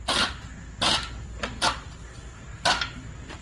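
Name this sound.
knocking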